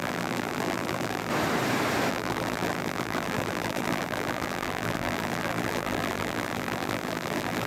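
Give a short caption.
Swollen brown floodwater rushing through turbulent rapids: a steady, loud rush of water that does not let up.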